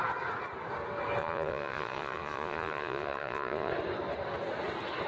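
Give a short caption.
Lockheed Martin F-22 Raptor's twin Pratt & Whitney F119 turbofan jet engines, heard steady and loud as the fighter flies overhead in a steep nose-up climb.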